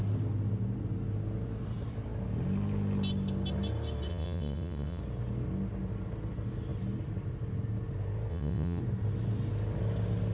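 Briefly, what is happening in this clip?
Tuk-tuk engine running close by, its pitch rising and falling as it revs through traffic.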